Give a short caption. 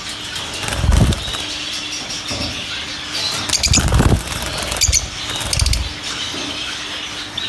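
Caged lovebirds chirping.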